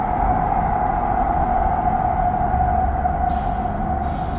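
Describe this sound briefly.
Light clicks and knocks from hands fitting the plywood firewall and its clamps, over a steady low background hum of a large hall.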